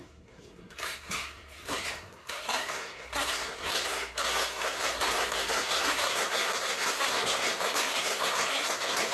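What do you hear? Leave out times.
Ice rattling hard in a metal cocktail shaker being shaken fast.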